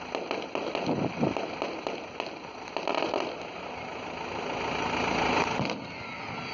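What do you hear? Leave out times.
Aerial fireworks bursting.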